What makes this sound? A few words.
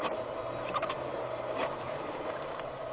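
vehicle horn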